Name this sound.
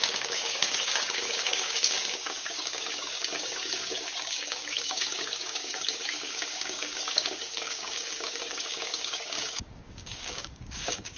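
tap water; cleaver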